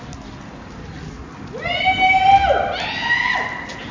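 Two long shouted calls from people, loud and drawn-out, starting about two seconds in, over a low background rumble.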